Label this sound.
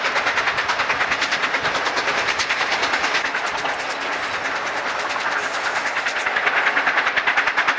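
steam locomotive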